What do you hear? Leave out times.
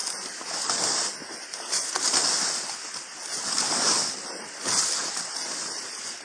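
Footsteps of leather work boots walking through long grass and dry fallen leaves.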